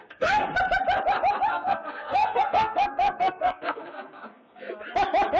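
A person laughing hard in rapid, repeated "ha" bursts, starting about half a second in, breaking off briefly, and starting again near the end.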